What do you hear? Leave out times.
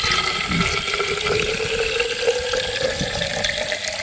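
Water from a garden hose running into a plastic CamelBak cycling bottle, the filling note rising steadily in pitch as the bottle fills.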